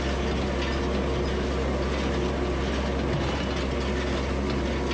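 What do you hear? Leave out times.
A Yanmar tractor's engine running at a steady pace while towing an old side-delivery hay rake, whose reel, tines and gearing rattle and clatter continuously as it rakes cut hay into a windrow.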